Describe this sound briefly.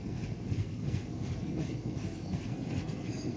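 Train running along the track, heard from on board.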